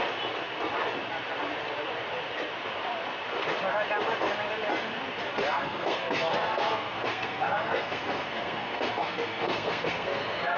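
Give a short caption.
A moving passenger train's wheels clattering over rail joints, heard from an open coach door: a steady running rumble broken by many irregular sharp clicks and knocks.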